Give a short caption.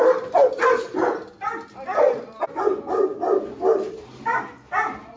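Several dogs barking and yipping rapidly, their barks overlapping, with brief lulls.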